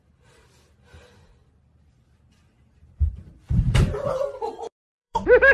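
A person falling in a bathtub: a dull thump about three seconds in, then a loud crash and clatter, followed near the end by a loud high-pitched cry.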